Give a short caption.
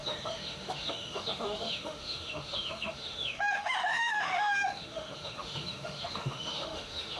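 Many newly hatched chicks peeping without pause in quick, high, falling chirps.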